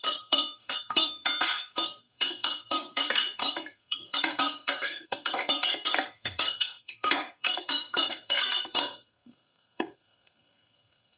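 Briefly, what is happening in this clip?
A utensil stirring onions, garlic and ginger frying in a stainless steel pan: quick, repeated scraping and clinking of metal against the pan.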